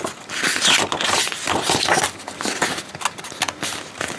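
Stiff cardboard pages of an Advent calendar book rustling and scraping in irregular bursts as they are handled and lifted.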